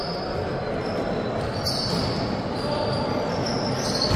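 Indoor basketball game: the ball bouncing and players' shoes squeaking on the court, echoing in a large hall, with a heavier thud about four seconds in.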